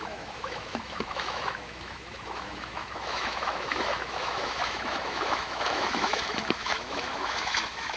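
Water sloshing and splashing around people standing waist-deep in a lake, growing louder about halfway through.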